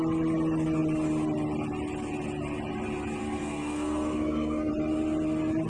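Fishing boat's engine running under way with a steady hum, easing slightly in pitch about one and a half seconds in, over wind and water noise; the hum stops just before the end.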